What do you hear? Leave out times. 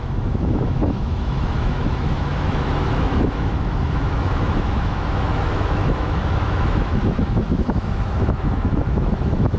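Wind rushing over the microphone of a vehicle-mounted camera, with the low drone of the moving vehicle and its tyres on the road underneath. Steady throughout.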